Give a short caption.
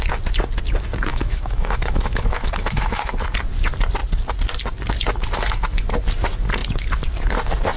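Close-up eating sounds: a person biting and chewing spoonfuls of whipped-cream cake, many small mouth clicks and smacks in quick succession.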